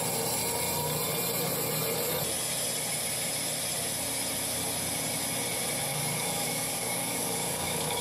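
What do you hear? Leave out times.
CNC lathe turning a brass part under flood coolant: the steady splash and hiss of coolant spraying over the spinning work, with a faint machine whine underneath.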